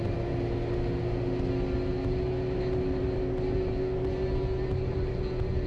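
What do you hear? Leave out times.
Suzuki GSX-R750's inline-four engine running at a steady cruise, its pitch creeping up slightly, with a low rumble of wind and road underneath.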